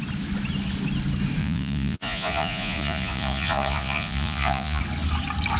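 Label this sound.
water pouring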